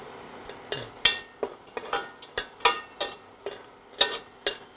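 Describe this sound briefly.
Steel ladle clinking and scraping against a stainless steel pot while stirring cashews and raisins frying in fat.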